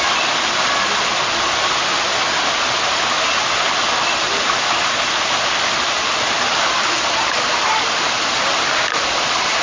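Steady rush of a shower spray pouring and splashing into a pool, with two sharp clicks near the end.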